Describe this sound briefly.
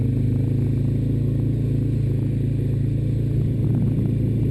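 Honda Rancher 420 ATV's single-cylinder four-stroke engine running loud and close as the quad is ridden, with small shifts in pitch as the throttle changes.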